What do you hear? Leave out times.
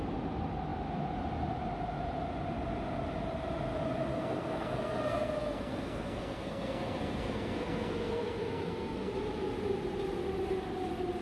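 An electric metro train pulling into an underground station and braking to a stop.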